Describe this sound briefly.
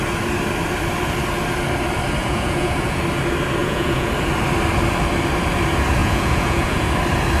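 Pet grooming blow dryer running steadily, blowing air through a poodle's wet coat.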